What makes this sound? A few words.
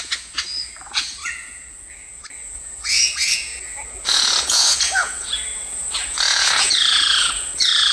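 monkey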